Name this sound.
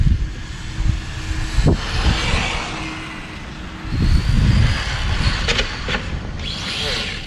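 RC car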